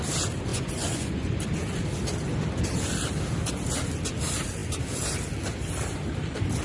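Steady rushing of the Bow River's rapids, mixed with wind rumbling on the microphone.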